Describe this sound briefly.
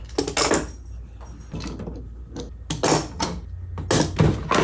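Steel bar clamps being loosened and pulled off a glued-up stack of hardwood strips: irregular sharp metal clanks and knocks, some in quick pairs, with short quiet gaps between.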